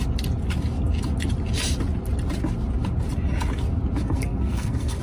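A fork clicking and scraping in a takeout salad container, with chewing, over a steady low rumble.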